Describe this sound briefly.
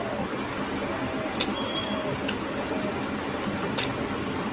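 Hand-eating sounds: fingers wiping the last food off a metal thali and being licked clean, heard as several sharp clicks and smacks over a steady background hiss.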